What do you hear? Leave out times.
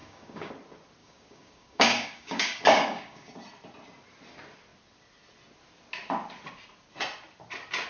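Irregular hard clacks and knocks, about a dozen, as painted diorama wall panels and thin metal tubes are handled, slid together and set down on a wooden table.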